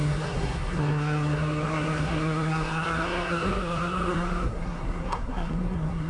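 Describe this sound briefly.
1999 NB Mazda Miata Spec Miata race car's 1.8-litre four-cylinder engine under racing load, heard inside the cabin with road and wind noise. It holds a steady high note on the straight.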